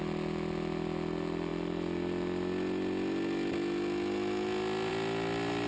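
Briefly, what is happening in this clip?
Aermacchi Ala d'Oro 350's single-cylinder four-stroke engine at racing revs, heard from on board.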